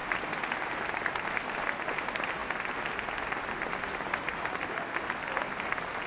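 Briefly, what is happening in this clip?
Large concert-hall audience applauding, a dense, steady clapping.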